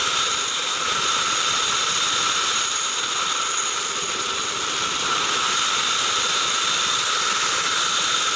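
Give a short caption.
Band saw running and cutting through short log sections fed by hand: a steady whining machine noise that holds level throughout.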